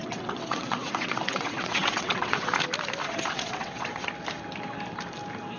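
Audience applauding: dense, irregular clapping that swells and then thins out, with voices underneath. A thin steady tone comes in a little past halfway.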